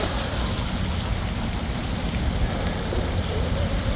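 Steady, even hiss of splashing water from the pond's fountain, with low wind rumble on the microphone.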